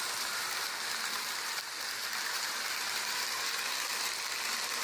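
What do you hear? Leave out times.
HO scale model trains running on the layout.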